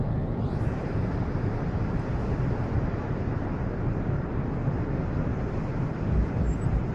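Cruise ship Royal Princess manoeuvring off the quay, its bow thrusters churning the water: a steady low rumble, with a few deeper pulses near the end.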